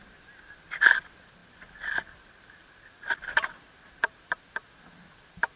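A paraglider pilot handling his harness and gear just after landing: a couple of short breathy noises, then a series of sharp small clicks and rustles.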